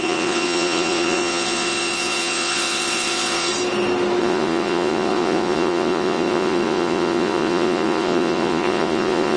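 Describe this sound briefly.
Table saw running and ripping a wide hardwood board to rough width, a steady motor hum with the noise of the blade in the wood.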